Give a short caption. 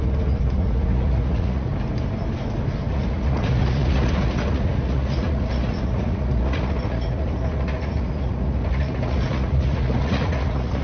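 Inside a Scania CN230UB single-deck bus under way: the diesel engine running with road noise, and frequent rattles and knocks from the body and fittings. A faint whine rises and falls in pitch now and then.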